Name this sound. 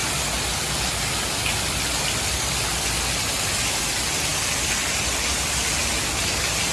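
background noise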